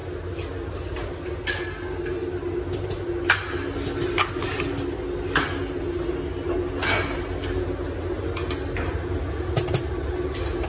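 Factory machinery running with a steady low hum, overlaid by irregular sharp clicks and knocks.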